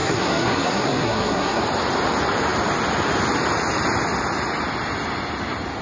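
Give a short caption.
Steady rush of wind and calm-sea surf at the shoreline.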